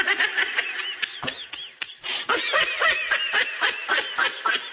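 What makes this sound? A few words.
laughter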